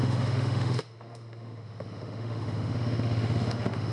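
ATV engine running steadily with a low, even note. About a second in, the sound drops off sharply, then builds back up over the next couple of seconds, with a few sharp knocks.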